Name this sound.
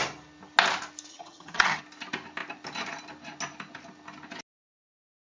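hand sanding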